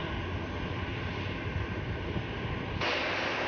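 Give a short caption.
Jet engines of a Himalaya Airlines Airbus A320 running at low power as the airliner taxis, a steady rushing engine noise that jumps abruptly in level and tone several times.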